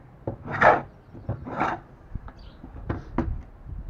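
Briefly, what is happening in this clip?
Wooden mallet knocking on a wooden joint.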